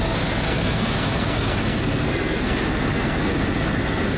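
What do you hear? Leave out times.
Helicopter engine and rotor noise heard from inside the cabin in flight: a loud, steady drone.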